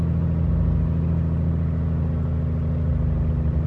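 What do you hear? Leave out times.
International 9200's Cummins M11 inline-six diesel running steadily at constant revs under way, heard from inside the cab, with a steady drone that holds one pitch throughout.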